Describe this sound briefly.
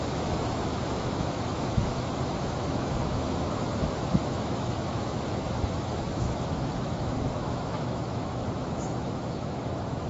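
Outdoor ambience: a steady rushing hiss.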